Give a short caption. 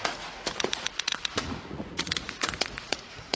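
Blank-firing small-arms fire from a mock WWII infantry battle: many guns firing sharp, irregular shots that overlap in rapid volleys.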